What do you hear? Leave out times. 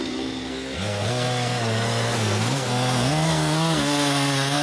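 Two-stroke gas chainsaw cutting into a western red cedar log.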